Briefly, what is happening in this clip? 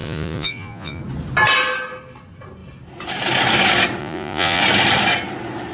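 Drill press running with a twist bit fed again and again into a steel wheel centre disc.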